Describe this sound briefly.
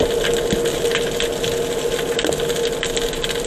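Underwater ambience: a steady crackle of scattered sharp clicks over a steady hum.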